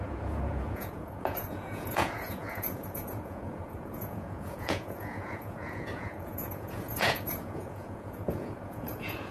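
Kitchen clatter of utensils and dishes: a few sharp clicks and knocks at irregular intervals, the loudest about seven seconds in.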